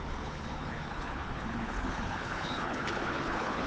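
Street ambience: a steady rumble of road traffic, with a rushing hiss that swells near the end.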